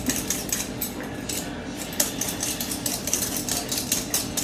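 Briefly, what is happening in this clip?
Vegetable peeler scraping the skin off a raw potato in quick strokes.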